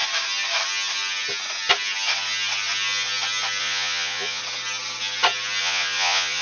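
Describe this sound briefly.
Remington electric beard trimmer buzzing steadily as it cuts through a beard, with a few sharp clicks along the way.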